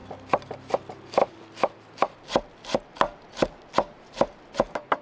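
A large curved cleaver chopping fresh parsley on a wooden cutting board: steady knocks of the blade into the board, about two and a half a second, coming quicker for the last few strokes.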